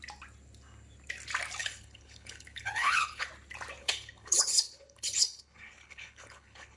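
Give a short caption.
Water splashing and sloshing in a stainless steel basin while a baby macaque is bathed.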